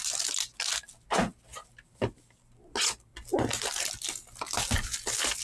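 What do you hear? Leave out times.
A sealed cardboard hobby box of trading-card packs being torn open by hand: irregular rustling, crinkling and tearing of the box and its wrapping, with sharp clicks and cracks as the lid and packs are handled.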